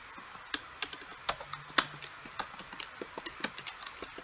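Typing on a computer keyboard: a run of quick, uneven key clicks, some sharper than others.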